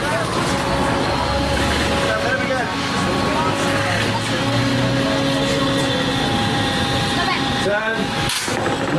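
Whine of the small electric drive and weapon motors of 1 lb antweight combat robots with vertical spinners, its pitch shifting as they drive and spin, under the chatter of spectators. There is a sharp knock about eight and a half seconds in.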